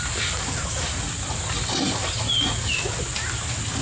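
A single sharp knock about two seconds in, then two short, high chirps of a bird, each falling slightly in pitch, over a steady high hiss.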